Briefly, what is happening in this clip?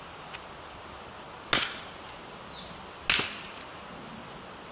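Hatchet chopping into a stick of wood.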